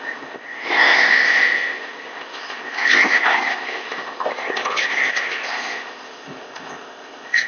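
A crate of small hollow moulded plastic parts being tipped out onto a table, the pieces clattering and clinking against one another, in two main bursts about a second in and from about three seconds in. Injection-moulding machines run steadily underneath.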